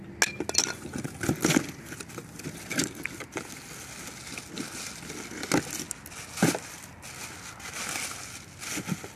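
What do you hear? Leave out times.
Cardboard shipping box being opened by hand: packing tape slit with a knife, cardboard flaps pulled back and plastic packing handled.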